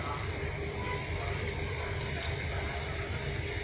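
Chicken-and-potato roll kababs deep-frying in hot oil in a kadhai: a steady sizzle of bubbling oil with occasional small crackles.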